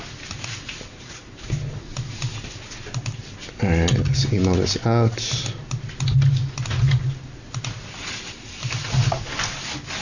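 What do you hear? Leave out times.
Scattered quiet clicks of a computer mouse and keyboard keys as a list is randomized.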